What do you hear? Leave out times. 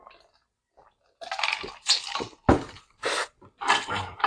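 Close-miked eating and drinking sounds: scattered soft mouth clicks and smacks.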